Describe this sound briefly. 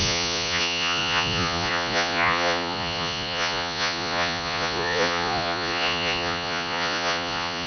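Night-time insect chorus: one insect trills steadily and high throughout.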